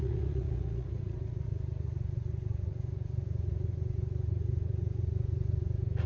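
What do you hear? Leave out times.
Subaru Impreza WRX STI (GDB) turbocharged 2.0-litre flat-four idling steadily through an APEX N1 Evolution rear muffler, heard at the tailpipe.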